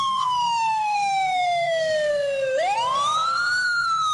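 Police siren wailing: a slow falling tone, then about three seconds in a quick rise and another slow fall.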